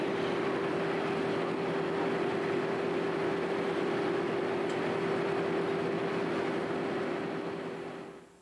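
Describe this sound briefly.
Super stock pulling tractor's turbocharged diesel engine running flat out under load, with a high whine over a steady engine note.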